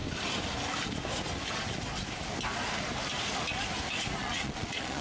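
Egg and rice noodles sizzling in a hot steel wok over a steady rush of noise, with a metal utensil scraping and knocking against the wok several times as they are stirred.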